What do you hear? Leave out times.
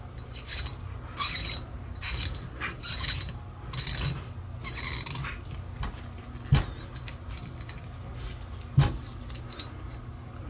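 Light metallic clinks and scrapes as a helicoil insertion tool is worked in the threaded holes of a steel axle bearing hub and the hub is turned in the hands.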